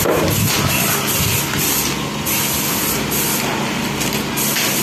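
Steady hiss of a compressed-air spray gun spraying paint, with a couple of short clicks.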